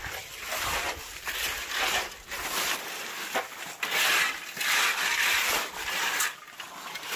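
Steel shovels and hoes scraping and slopping through wet concrete as it is mixed by hand on the ground, in a run of uneven strokes that is loudest about halfway through.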